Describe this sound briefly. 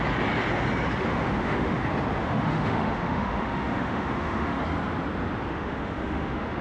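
Steady city road traffic noise, swelling as vehicles pass.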